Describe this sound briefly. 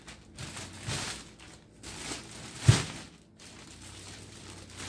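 Clear plastic wrapping crinkling and rustling in irregular bursts as it is pulled and bunched around a stainless-steel countertop oven.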